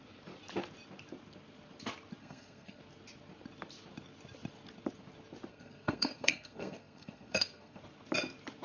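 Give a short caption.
A metal fork clinking and scraping on a plate while a child eats, in scattered taps.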